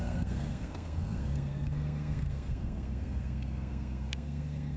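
Honda Gold Wing touring motorcycle's flat-six engine running steadily at low speed as the bike rolls slowly, its note shifting slightly about one and a half seconds in and again near the end.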